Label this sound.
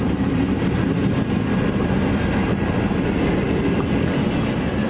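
freight train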